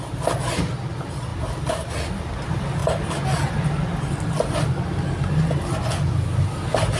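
Cleaver cutting through pork shoulder and knocking on a wooden cutting board, with sharp knocks at irregular intervals, over a steady low hum.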